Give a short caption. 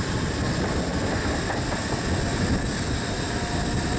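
Paxman Valenta diesel engine of an HST Class 43 power car working hard as the train accelerates away.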